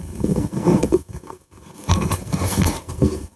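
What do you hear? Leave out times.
Rustling, scraping and knocking close to the microphone in irregular bursts.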